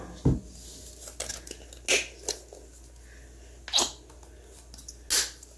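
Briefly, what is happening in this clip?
Small plastic acrylic-paint bottles being handled, squeezed and capped.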